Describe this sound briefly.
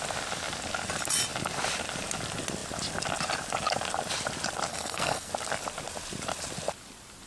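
Campfire cooking over hot coals: a pot bubbling and food sizzling, with a spoon stirring and clicking against the metal pot in many sharp clicks.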